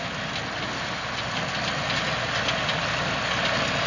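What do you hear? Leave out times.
Large John Deere diesel tractor engine running steadily as it pulls gravity grain wagons past, growing louder as it nears.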